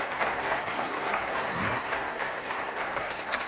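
Audience applauding: dense, steady clapping from a roomful of people.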